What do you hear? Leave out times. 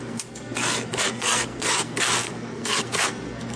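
Wire whisk scraping against a fine-mesh metal strainer, pressing beaten egg through it, in several bouts of quick strokes with pauses between. A steady low hum runs underneath.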